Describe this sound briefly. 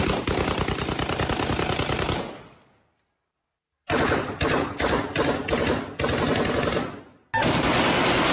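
Rifle gunfire in several clips cut together. First comes a long rapid automatic burst.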